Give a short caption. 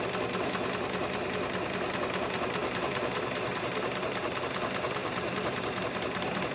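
HIGHTEX 7273CNC automatic industrial pattern sewing machine running, its needle stitching a pattern into a sling strap with a fast, steady clatter of strokes.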